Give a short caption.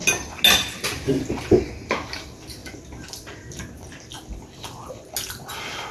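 Knife and fork clicking and scraping against a plate while forking through iceberg lettuce salad, in scattered short clinks.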